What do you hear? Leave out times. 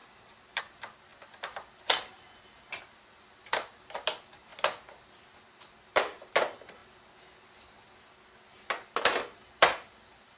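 Irregular clicks and knocks of hard plastic and stainless-steel hand blender accessories being handled and set into the moulded slots of a plastic carrying case, some singly and some in quick clusters.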